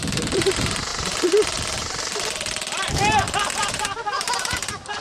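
Airsoft rifles firing full-auto as covering fire, a fast even rattle of shots with shouting over it. The firing breaks off about four seconds in, leaving a few single shots.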